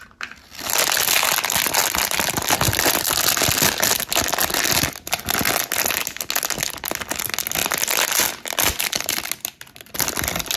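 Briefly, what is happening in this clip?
A thin plastic foil toy packet crinkling and being torn open by hand.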